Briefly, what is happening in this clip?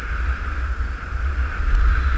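Skateboard wheels rolling fast on asphalt with wind buffeting the microphone.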